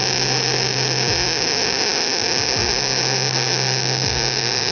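Wire-feed (MIG) welding arc running a bead on a butt joint: a steady, dense hiss that cuts off abruptly at the end. The bead is being run with too fast a travel speed, a cold weld that gets no penetration on the back side.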